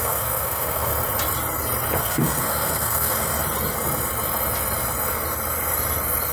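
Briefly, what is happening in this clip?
Small brass gas torch flame hissing steadily as it brazes a leak in a refrigerator freezer's evaporator tubing.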